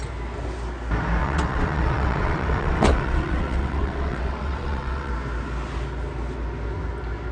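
RV air conditioner running steadily with a low hum, getting a little louder about a second in. A sharp click comes about two and a half seconds in.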